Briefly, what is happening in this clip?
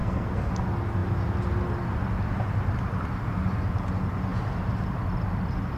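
Steady low rumble of a Honda City's engine and tyres, heard inside the car's cabin while driving.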